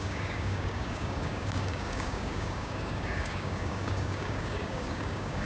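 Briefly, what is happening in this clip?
Outdoor tennis court ambience between points: a steady low hum.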